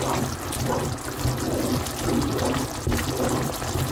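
A wine-and-onion sauce thickened with cornstarch bubbling quietly in a pan as it simmers and thickens, with a wooden spoon in it. A few faint ticks are heard, the clearest about three seconds in.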